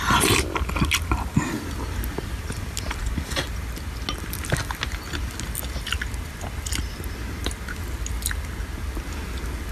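Close-up sounds of a person eating: a loud burst of noise about half a second in, then chewing with scattered sharp clicks.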